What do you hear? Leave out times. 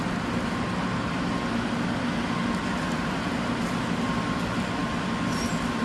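JR West 500 Series Shinkansen pulling away: a steady electric hum.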